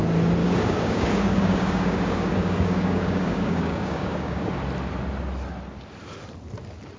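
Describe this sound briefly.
Boat's outboard motor running under way with wind and water noise.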